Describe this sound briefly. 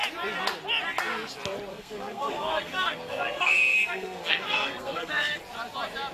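Several distant voices calling and shouting at once across an open football ground, players and spectators.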